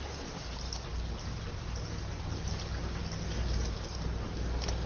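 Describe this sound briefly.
Steady rush of running stream water.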